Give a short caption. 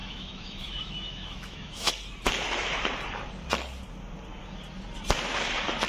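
Homemade ten-shot sky shot, made from matchstick powder and small bijli crackers, firing its shots one after another.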